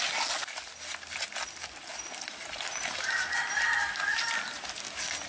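Young puppies eating food off a banana leaf: many quick wet chewing and smacking clicks. About halfway through, a drawn-out high-pitched call lasts about a second and a half.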